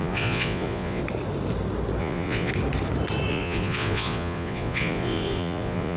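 Small sharp clicks and ticks from a thin metal tool prying at a 9-volt battery's metal casing, about ten in all and most of them bunched around the middle, over a near-silent background.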